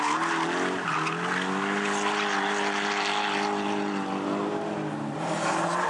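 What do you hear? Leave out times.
Drift cars sliding round the track: engines revving, their pitch repeatedly rising and falling, over continuous tyre screech.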